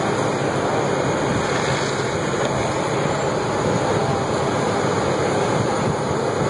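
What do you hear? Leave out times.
Steady rushing noise of firefighting at a house fire: the aerial ladder truck running and water streams from the hoses.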